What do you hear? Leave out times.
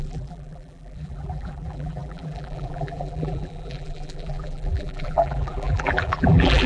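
A diver's exhaled air bubbling out of the breathing regulator, heard underwater.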